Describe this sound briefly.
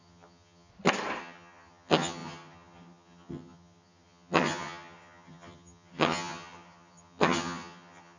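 Pneumatic nail gun firing nails up into wooden soffit boards.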